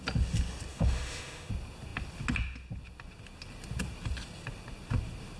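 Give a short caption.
Metal-on-metal handling at a lawn tractor transaxle shaft: a hand tool and loose parts clicking, tapping and scraping irregularly, with dull knocks from the housing.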